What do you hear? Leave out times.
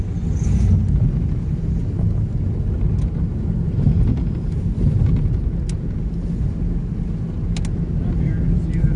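Toyota Camry's cabin on a gravel road: steady low road and tyre rumble with a few short clicks, carrying the drone of a wheel bearing that the driver thinks needs replacing.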